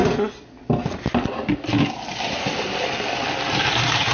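Boiling pasta water poured from a steel pot into a colander in a stainless steel sink. A few knocks and clatters of the pot come first, then a steady rush of pouring, splashing water for the last couple of seconds.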